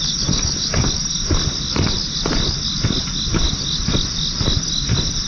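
Footsteps on a wet asphalt road, about two steps a second, with a steady high chorus of insects singing from the roadside vegetation.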